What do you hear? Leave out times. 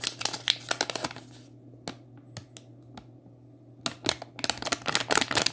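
Small wrapper packets of Kinder Surprise toy parts being crinkled and torn open by hand. The crinkling comes in several bursts.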